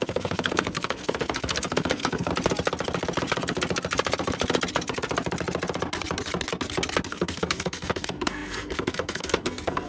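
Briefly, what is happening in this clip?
Two metal spatulas chopping and scraping fresh fruit and cream on a steel rolled-ice-cream cold plate: a fast, continuous rattle of metal-on-metal taps.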